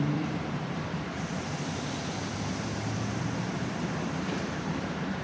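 Railway station platform ambience under a train shed: a steady low engine hum under an even hiss.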